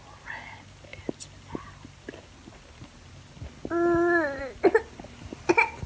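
Soft whispering in a quiet room. About four seconds in comes a short, high-pitched voiced sound, followed near the end by a few short, sharp vocal sounds.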